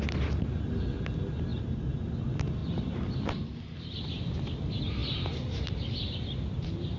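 Outdoor background noise with a few scattered sharp taps and one loud, sharp knock about halfway through.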